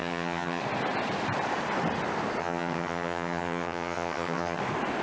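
Steady rush of a mountain creek running over boulders and small rapids.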